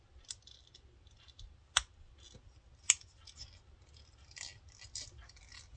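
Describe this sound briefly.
Small handling sounds of a metal binder clip and its wire handles being fitted into a leather cover: scattered sharp metallic clicks and light scratching and rustling.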